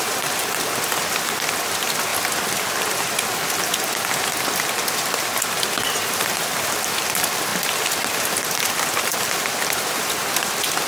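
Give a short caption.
Steady rain falling, with scattered sharp drips ticking.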